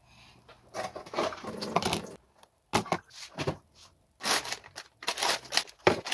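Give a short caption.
Plastic bag of breakfast cereal crinkling as it is opened and handled.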